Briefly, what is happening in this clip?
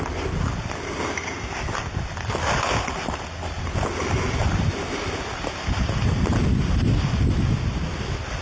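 Footsteps on a dirt path with camera handling noise.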